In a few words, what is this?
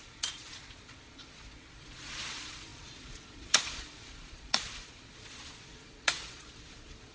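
clicks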